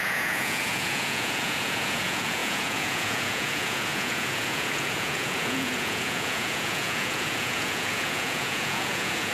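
Floodwater pouring over a weir and churning into white water, a loud, steady rushing with no let-up.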